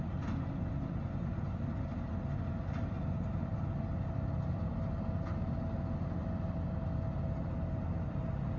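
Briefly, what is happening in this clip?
Dronningborg D2600 combine harvester's V8 engine and threshing machinery running steadily under load while it harvests, with a steady hum over a low rumble.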